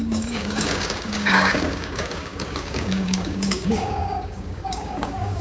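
Metal spatula stirring noodles and vegetables in an iron kadhai, with scattered light clinks and knocks against the pan.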